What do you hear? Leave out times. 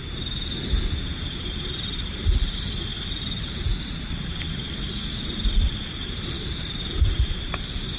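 Night insects trilling steadily at several high pitches, with a few brief clicks and scattered low thumps of movement in the undergrowth.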